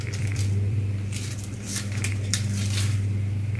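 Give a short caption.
Thin tissue paper of a gold-leaf booklet rustling and crinkling.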